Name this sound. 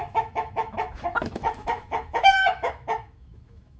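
rooster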